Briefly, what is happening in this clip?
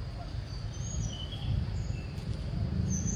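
Forest ambience.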